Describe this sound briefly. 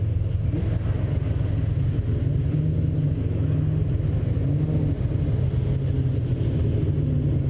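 The engine of a turbocharged 2007 Mustang's 4.0-litre V6 idling with a steady low rumble, heard close up from the hood.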